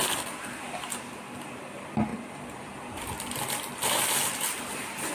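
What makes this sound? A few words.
plastic bag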